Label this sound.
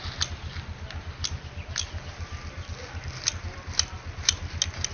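engine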